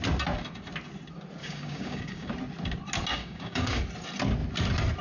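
Irregular clicks, light knocks and rustling of hands handling cables and a sheet-metal drive cradle inside a desktop PC case, with several sharper knocks in the second half.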